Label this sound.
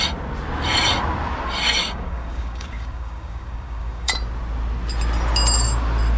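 ratchet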